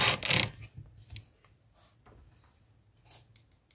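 A magazine being slid and straightened by hand on a wooden tabletop: a brief scraping rustle in the first second, then a few faint taps.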